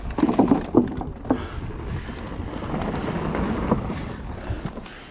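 Trek 29er mountain bike's tyres riding onto and along wooden plank trail features: a quick run of loud knocks and clatter in the first second and a half as the wheels hit the slats, then a steady rolling rumble with wind rushing over the microphone.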